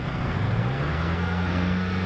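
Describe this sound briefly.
Off-road vehicle engine revving hard, its pitch dropping and climbing again several times, as a Niva-bodied swamp buggy on big low-pressure tyres struggles through slippery mud. The tyres lack the tread to grip.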